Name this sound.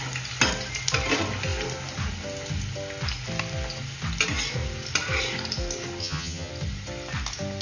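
frying oil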